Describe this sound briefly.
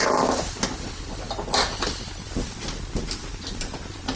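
Small Phillips screws being driven with a screwdriver to fasten a replacement infinite switch into a stove's control panel: scattered clicks of the tool on the metal.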